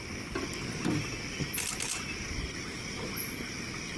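Crickets and other night insects trilling steadily, with a quick run of sharp camera-shutter clicks about two seconds in.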